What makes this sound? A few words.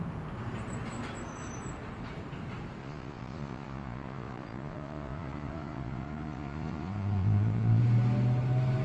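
warning siren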